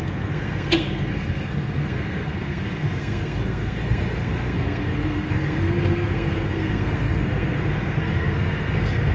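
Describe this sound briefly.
Steady low rumble of a car's engine and tyres heard from inside the cabin while driving.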